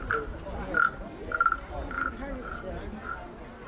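Wooden frog rasps, the croaking frog toys that street vendors play by running a stick along the ridged back, giving a run of short croaks about two a second. The croaks grow fainter near the end.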